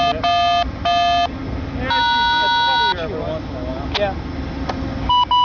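VIA Rail GE P42DC locomotive's Nathan K5LA air horn sounding three short blasts, then one longer blast of about a second. Two short, higher tones follow near the end.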